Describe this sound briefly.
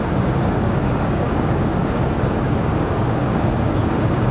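Steady road and wind noise inside the cabin of a 1965 VW Beetle converted to 96-volt DC electric drive, cruising at highway speed with no engine running.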